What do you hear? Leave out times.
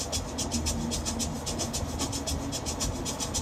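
Steady road and engine noise of a shuttle van driving, a low rumble with a fast, even ticking over it.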